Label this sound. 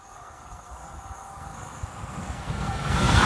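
train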